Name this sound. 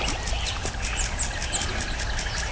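birds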